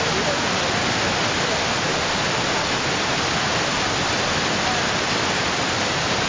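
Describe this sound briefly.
Water of the Kuang Si waterfall's tiered cascades rushing over the falls in a steady, unbroken roar of falling water.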